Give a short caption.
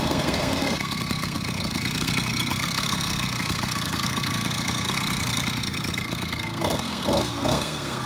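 Small two-stroke gas engine of a motorized bicycle running while being ridden.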